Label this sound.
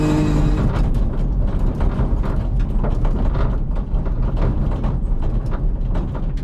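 rally car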